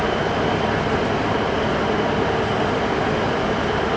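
Class 150 diesel multiple unit standing at a platform with its diesel engines idling: a steady, unchanging rumble and hiss.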